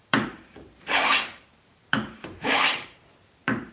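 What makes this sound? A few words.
hand plane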